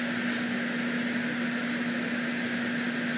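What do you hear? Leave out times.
Wall air conditioner running: a steady hum with one constant low tone.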